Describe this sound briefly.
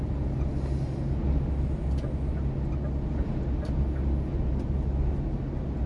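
Steady low engine drone and road noise heard from inside the cab of a heavy vehicle cruising on a highway.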